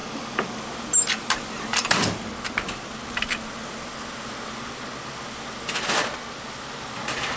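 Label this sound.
candy machine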